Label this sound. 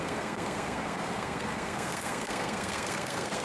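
street traffic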